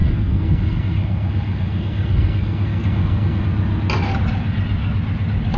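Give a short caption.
Long freight train rolling past, its wheels clattering steadily over the rails with a deep rumble.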